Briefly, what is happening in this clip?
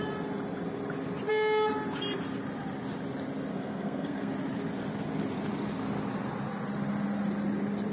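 Vehicle horn honking.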